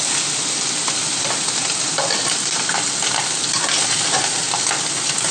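Marinated chicken thighs sizzling on an electric grill plate, a steady hiss with sharp crackles and clicks scattered through it, while metal tongs prise the stuck pieces off the grate and move them.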